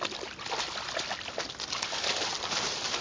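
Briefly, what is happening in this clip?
Two dogs splashing and scuffling in a shallow pond and over dry fallen leaves.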